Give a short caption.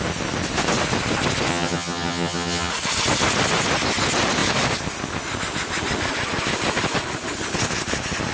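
Compressed-air blow gun hissing as it blasts dust and dirt off a rusty lawnmower, with a few brief breaks in the stream.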